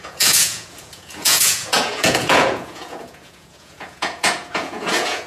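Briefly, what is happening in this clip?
A pneumatic C-ring gun firing rings into chicken wire.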